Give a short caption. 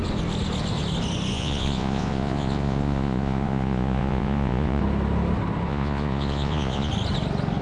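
Go-kart engine running hard at racing speed, heard from the driver's seat.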